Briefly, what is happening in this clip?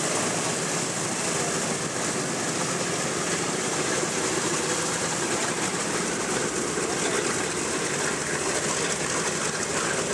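Boeing B-17 Flying Fortress taxiing, its four Wright R-1820 Cyclone nine-cylinder radial engines running steadily.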